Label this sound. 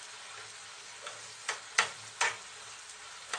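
spatula stirring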